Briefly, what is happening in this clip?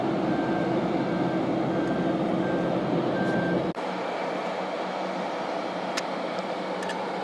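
Steady turbine drone of a parked Airbus A320 airliner on the apron, typical of its auxiliary power unit running with the main engines off.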